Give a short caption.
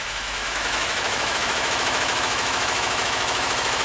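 Mercedes-Benz 450SL's 4.5-litre V8 started for the first time on a newly fitted VEMS aftermarket engine management system.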